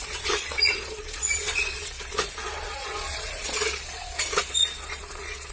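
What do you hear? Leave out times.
Water from a cast-iron hand pump splashing over cut fish pieces being rinsed by hand in a plastic colander, with irregular clinks and knocks as the pump handle is worked.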